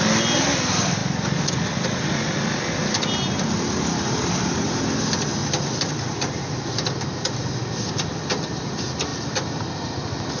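Raw cut potato sticks being scooped and stirred by hand in a plastic tub, making scattered light clicks that grow busier in the second half, over a steady engine-like drone.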